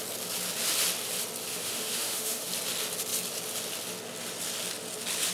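Pot of butternut squash soup boiling, a steady bubbling hiss.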